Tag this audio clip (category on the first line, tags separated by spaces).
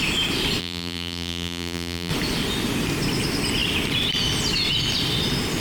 Soundscapes > Nature
phenological-recording weather-data alice-holt-forest modified-soundscape soundscape field-recording data-to-sound nature raspberry-pi Dendrophone natural-soundscape artistic-intervention sound-installation